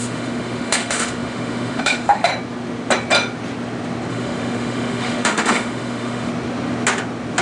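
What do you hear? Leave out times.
Metal tongs clinking and scraping against a stainless steel mixing bowl as salad greens are tossed, in irregular clicks and clanks, over a steady low hum.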